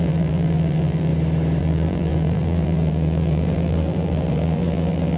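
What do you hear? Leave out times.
Van's RV-8A's piston engine and propeller droning loudly and steadily inside the cockpit through an aileron roll; the engine is still being broken in.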